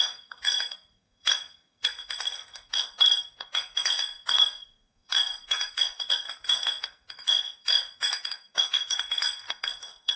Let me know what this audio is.
Four beer bottles clinking together to emulate the sound of milk bottles clinking in a rack. Recorded for a production of Our Town.
Recorded using Audio Technica AT2020. Room noise removed with Audacity.